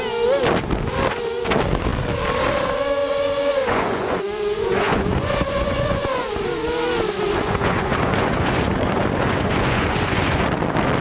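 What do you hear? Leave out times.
Hexacopter's motors and propellers running with a steady buzzing pitch that wavers up and down as the throttle is worked.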